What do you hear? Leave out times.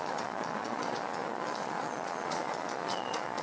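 Outdoor ambience.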